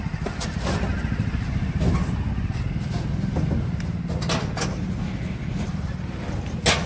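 Diesel tractor engine idling steadily, with a few sharp knocks, two loud ones close together near the end, as a plastic jerrycan is handled and lifted off a metal trolley.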